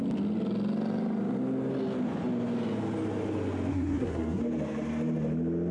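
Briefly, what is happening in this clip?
Sports car engines running and revving in street traffic.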